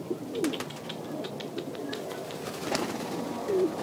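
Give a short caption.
A flock of domestic pigeons, Macedonian dunek, cooing continuously in low warbling calls that overlap. A few sharp clicks break in now and then.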